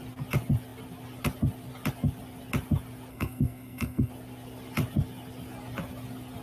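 Computer mouse clicked repeatedly, each click a close double tick of button press and release, about eight in a row at a steady pace of roughly one every two-thirds of a second, starting about half a second in. The clicks are faint, over a low steady hum.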